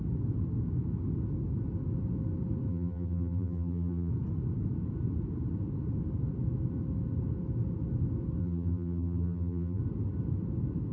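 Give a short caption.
Steady, loud cabin rumble of a Boeing 737 MAX 8's CFM LEAP-1B engines and airflow heard from a window seat behind the wing, with a faint steady hum above the rumble.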